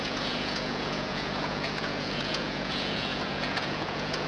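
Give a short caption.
Automatic tube-cartoning and overwrapping packaging line running steadily: a continuous mechanical din with a low hum and light scattered ticks, over a background of voices.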